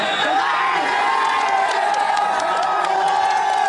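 Crowd of football spectators cheering and shouting in long, held calls as a free kick is struck toward goal.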